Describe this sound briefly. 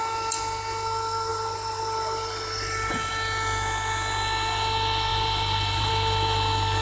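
Small 12 V DC printer motor spinning a PC cooler fan.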